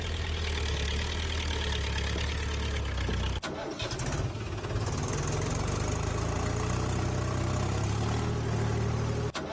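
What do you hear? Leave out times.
Tractor engine sound running steadily with a low hum, laid over silent die-cast model tractors.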